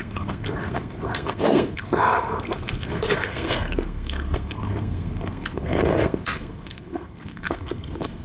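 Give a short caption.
A person eating a spicy Thai instant-noodle seafood salad with shrimp: repeated biting and chewing.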